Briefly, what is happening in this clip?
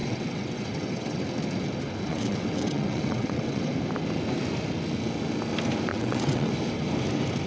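Steady engine and tyre noise heard from inside a moving bus.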